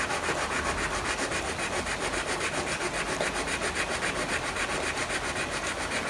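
Yellow coloured pencil scribbling on paper in quick short back-and-forth strokes, a faint steady scratching as a small area is filled in with colour.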